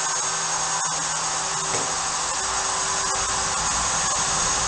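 Table-mounted router motor running steadily at speed with a high whine, spinning free with no load once the CNC-driven biscuit-slot cut has finished.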